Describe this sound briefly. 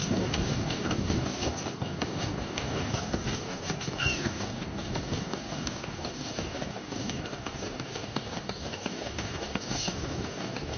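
Loaded sugarcane bins of a narrow-gauge cane train rolling past, their steel wheels clattering continuously over the rail joints.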